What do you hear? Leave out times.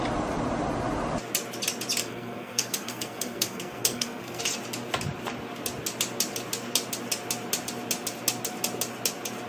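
A kitten's claws tapping and clicking against a mirror as it paws at its reflection.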